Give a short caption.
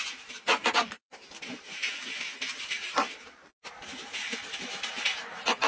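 Arm & Hammer laundry powder scooped from its cardboard box with a plastic scoop and poured into a washing machine drum: stretches of gritty, hissing pouring and scraping, each cut off abruptly, with a few sharp clicks of the scoop.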